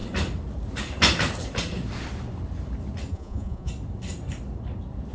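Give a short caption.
Scattered clicks and light knocks of objects being handled and set down.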